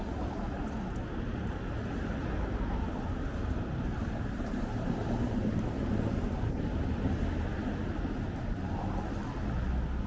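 Steady city street noise heard from a moving bicycle: car traffic with a low, constant rumble from the ride.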